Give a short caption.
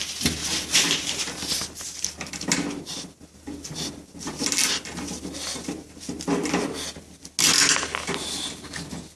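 A plastic zip tie being threaded through a wire crate door and pulled tight, with small clicks, rustles and rattles of handling.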